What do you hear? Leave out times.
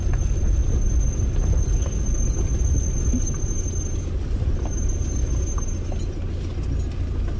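Steady low rumble of a car's engine and tyres, heard from inside the cabin while driving.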